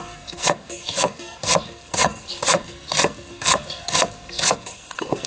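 A kitchen knife chopping vegetables on a cutting board in steady strokes, about two a second. The chopping stops near the end, giving way to a few lighter clicks.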